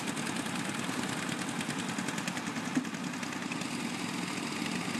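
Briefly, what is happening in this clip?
Small engines of portable concrete mixers running steadily, the drums turning as concrete is mixed and tipped out, a constant even engine beat without let-up.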